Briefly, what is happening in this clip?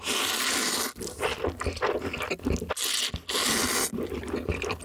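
Close-miked eating: crisp crunching as bites are taken from a crusty fried bun, with chewing and several louder rushes of noise from eating the noodles.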